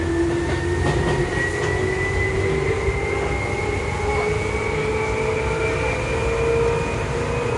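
Seibu 2000 series field-chopper-controlled electric train heard inside the passenger car: the traction motors whine in two tones that rise steadily in pitch as the train accelerates, over a steady rumble of the wheels on the rails.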